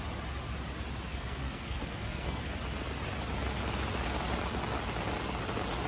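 Steady rain falling on a paved street, an even hiss with a low rumble underneath.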